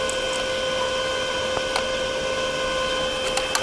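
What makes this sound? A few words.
electrical hum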